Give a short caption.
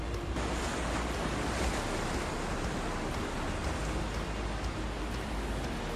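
Heavy swell breaking and washing over shore rocks.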